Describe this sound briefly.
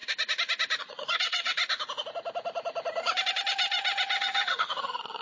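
Laughing kookaburra giving its full laughing call.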